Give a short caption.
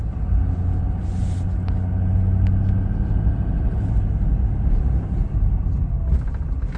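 Ford pickup truck driving on a snow-covered road, its engine and tyres making a steady low rumble inside the cab.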